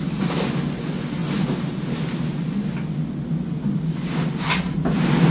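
Dry wood shavings rustling and crunching as handfuls are pulled from a compressed bale and stuffed into a plastic trash can. The loudest rustle comes about four and a half seconds in.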